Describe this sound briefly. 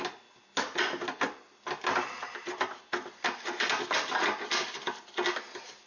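Metal hand tool scraping and scratching at a stainless steel sink deck around a faucet mounting hole, in repeated runs of rapid scraping with short pauses between them.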